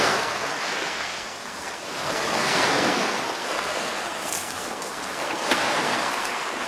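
Sea waves washing onto a pebble shore, swelling and fading about every three seconds, with a few faint clicks.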